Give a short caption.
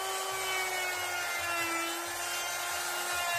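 Electric wood router cutting a door tenon, its motor running with a steady high whine.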